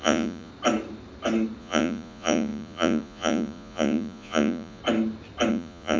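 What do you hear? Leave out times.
Kapalabhati breathing.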